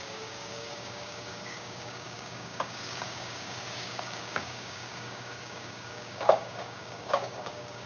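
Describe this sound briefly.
Tomatoes and garlic sizzling in a square nonstick frying pan, the steady sizzle slowly fading. A wooden spoon stirs and knocks against the pan a few times.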